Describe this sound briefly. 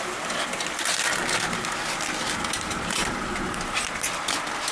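Handling noise from a phone's microphone: a handful of sharp knocks and rubbing scrapes as the phone is moved about.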